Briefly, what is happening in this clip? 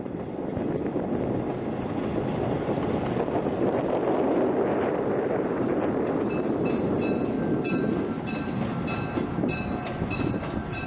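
EMD GP7 and other GP-series diesel locomotives running as they move through the yard, with steady engine and rail noise.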